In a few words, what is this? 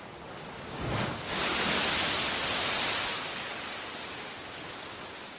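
noise effect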